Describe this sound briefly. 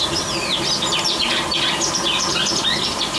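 Recorded white wagtail calls.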